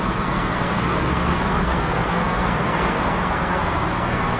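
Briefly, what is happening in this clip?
Road traffic along a street.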